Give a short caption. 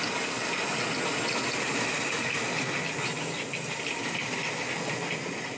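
Triang or Lima model railway train running on the track.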